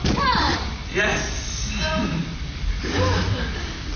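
A single sharp thump about a quarter-second in, followed by indistinct talking voices.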